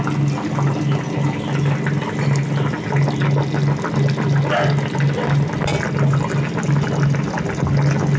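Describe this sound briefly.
Thin fish curry bubbling at a rolling boil in a pan: a steady busy crackle of small bursting bubbles over a low pulsing hum.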